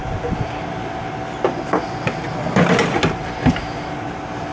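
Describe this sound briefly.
Screwdriver clicking and scraping against the metal chassis of an old tube radio as a stubborn new part is pried into place.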